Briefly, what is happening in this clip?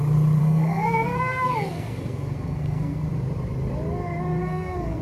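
Two tomcats in a standoff yowling.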